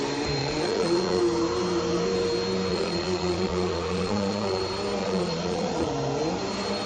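Bagless upright vacuum cleaner running on carpet, a loud steady rush of air with a motor hum whose pitch dips briefly a couple of times.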